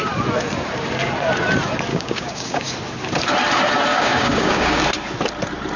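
A car engine cranking and catching a little past halfway, a loud noisy burst lasting under two seconds, then settling to a low steady idle. Faint voices are heard before it.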